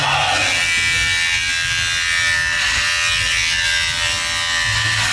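Electric shaver buzzing steadily as it cuts through sideburn hair.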